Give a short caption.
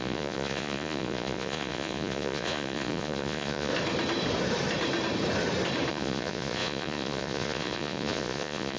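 Freight train of open-top hopper cars rolling past close by: a steady rumble of steel wheels on rail with a running clickety-clack of wheels over rail joints.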